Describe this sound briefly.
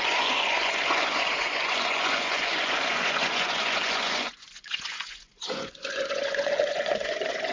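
Heavy rain falling, a dense steady rushing hiss.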